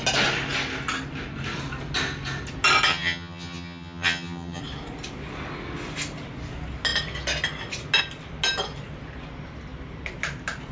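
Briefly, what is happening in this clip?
Metal spoons and forks clinking and scraping against ceramic bowls and plates while eating, in many short, irregular clicks.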